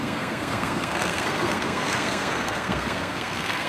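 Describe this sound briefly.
Small sea waves washing and swirling over shallow rocks at the shoreline.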